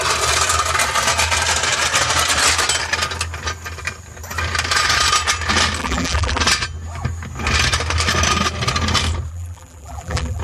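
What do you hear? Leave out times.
Two short clicks.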